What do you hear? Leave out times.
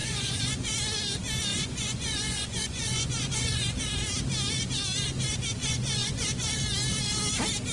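Honey bee buzzing faintly and unsteadily, its pitch wavering, as it struggles while entangled in a spider's web. Many quick ticks run through the buzz.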